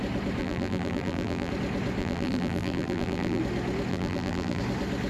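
Motor vehicle engine idling, loud and steady.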